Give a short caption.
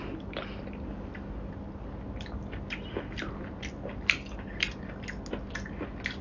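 Close-up eating sounds of a whole garlic-sauce octopus being bitten, sucked and torn apart by hand.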